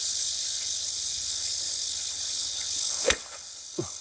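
Golf iron striking a ball off a tee mat: one sharp crack about three seconds in, over a steady high hiss of summer insects. About a second later there is a short sound falling in pitch.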